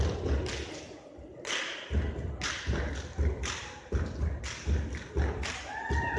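Loud, uneven thumps and sharp hits, a few a second, making the beat of a dance group's routine.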